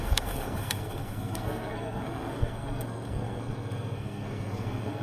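Wind and road rumble picked up by an action camera's microphone on a moving e-bike: a steady low rumble with a few light clicks and ticks.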